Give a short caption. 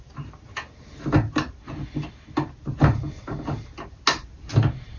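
Light, irregular metal clicks and taps from a wrench working the mounting bolts of a mill's power-feed unit, tightened only roughly for now.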